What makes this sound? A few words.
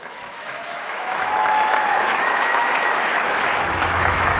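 applause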